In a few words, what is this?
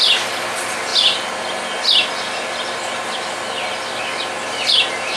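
bird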